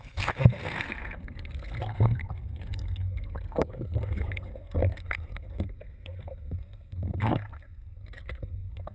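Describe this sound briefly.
Water sloshing and gurgling around a camera held just under the sea surface, heard muffled underwater: a steady low rumble with scattered knocks and splashes, and a few louder surges of churning water.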